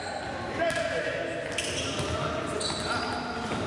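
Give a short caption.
Indoor futsal play in an echoing sports hall: the ball being kicked and bouncing on the wooden floor, with children's voices shouting and calling over one another.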